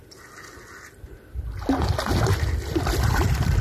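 A hooked fish splashing and thrashing at the water's surface as it is reeled toward the bank, starting suddenly about one and a half seconds in and continuing loudly.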